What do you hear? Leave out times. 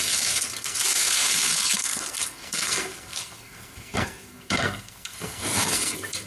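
Kitchen handling sounds around stainless steel catering trays.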